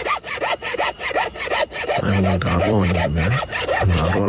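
Hand file scraping back and forth across the edge of a hand-forged iron blade to sharpen it, in quick even strokes about four a second. From about halfway through, a low voice sounds over the filing.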